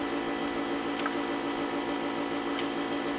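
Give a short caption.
Steady low hum of recording background noise, with a few faint keyboard clicks as a ping command is typed.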